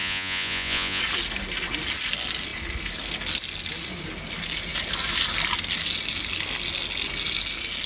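Water gushing from an open metal tap and splashing onto a tiled floor and bare feet as they are rinsed. The flow is steady, with brief dips several times.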